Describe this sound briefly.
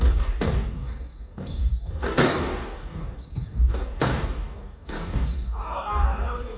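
A squash rally.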